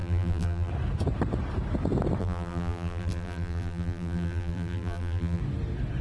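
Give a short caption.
Car in motion heard from inside the cabin: a steady low rumble of engine and road noise.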